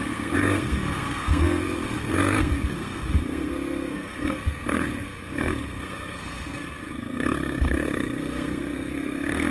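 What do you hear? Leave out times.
Honda 400EX quad's single-cylinder four-stroke engine, bored to 440 with hot cams and a Pro Circuit T-4 muffler, revving up hard and backing off again and again under riding load. Short knocks and rattles come through over the bumps.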